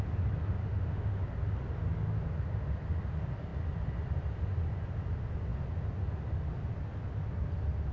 Berlin, C/O Photogallery, courtyard - ambience of the courtyard
Berlin, Germany, 15 August, 12:12